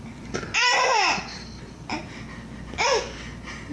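A baby laughing in two bursts: a long, loud one about a second in and a shorter one at about three seconds.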